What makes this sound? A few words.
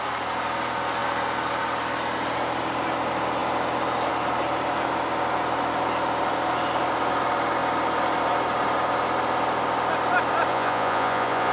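aircraft engine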